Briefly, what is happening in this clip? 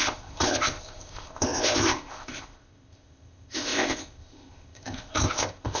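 Metal serving spoon scraping and clinking against a stainless steel mixing bowl as wet sliced liver with shallots and chillies is tossed.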